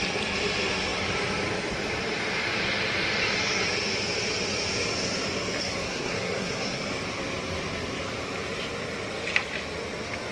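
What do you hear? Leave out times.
Steady hiss of a large iron wok of curry cooking over a gas burner fed from a cylinder, swelling louder a few times.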